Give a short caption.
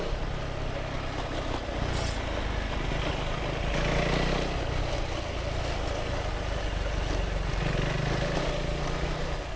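KTM 390 Adventure's single-cylinder four-stroke engine running as the bike is ridden, its note shifting up and down with the throttle.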